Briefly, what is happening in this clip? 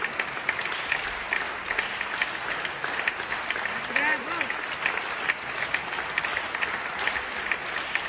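Concert audience applauding.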